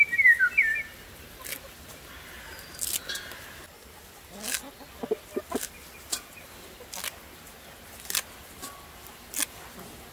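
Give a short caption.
Axe blows splitting firewood on a wooden chopping block.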